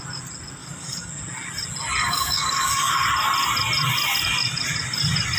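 High, even chirping of a cricket, about four chirps a second. From about one and a half seconds in, a broad rushing noise swells up under it and becomes the loudest sound.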